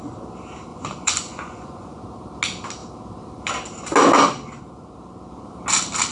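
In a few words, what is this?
screwdriver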